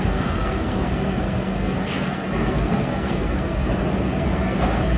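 BMT Standard subway train running, a steady rumble with an even low hum.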